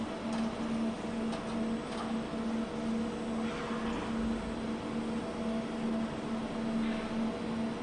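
A steady machine hum with a couple of overtones, over a constant low rumble.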